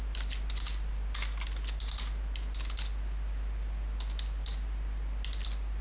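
Typing on a computer keyboard: quick runs of keystrokes with short pauses between them, thinning out in the second half. A steady low hum runs underneath.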